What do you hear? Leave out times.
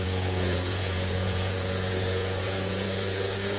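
Electric orbital sander running against the aluminum hull of a jon boat.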